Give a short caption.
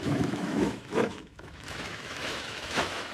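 Unboxing a chainsaw: cardboard box flaps and packing scraping and knocking, and plastic wrapping rustling and crinkling, in irregular bursts.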